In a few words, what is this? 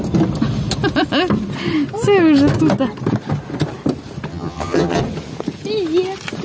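car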